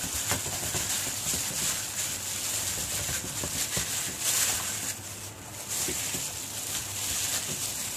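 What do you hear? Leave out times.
Plastic-gloved hand kneading pork chops in their soy-sauce marinade: irregular crinkling and rustling of the plastic glove with small wet clicks, over a steady hiss and low hum.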